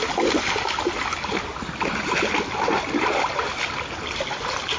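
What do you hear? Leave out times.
Dogs, a German shepherd and a black long-haired dog, wading and splashing through a shallow creek, their legs and muzzles churning the water over the stream's steady trickle.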